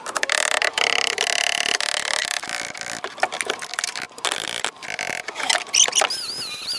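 Quick sharp clicks and knocks of bricks and a hammer chipping old mortar on a chimney. About two-thirds of the way in, an angle grinder starts to whine, its pitch wavering as it bites into the stone, with a hiss of grinding over it.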